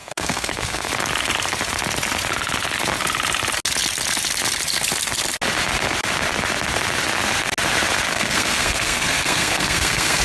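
Rain falling and pattering on the ground and leaves: a steady hiss with many small drop ticks. It starts up sharply a little under half a second in.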